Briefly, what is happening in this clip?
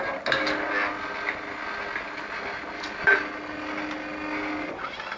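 Stepper motors of a home-built robotic arm whining steadily as they drive its joints. The pitch of the whine changes each time a move starts or stops. A few sharp clicks are heard.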